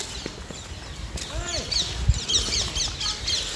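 Small birds chirping outdoors: a rapid series of short, falling high chirps that sets in about halfway through, over a faint open-air background.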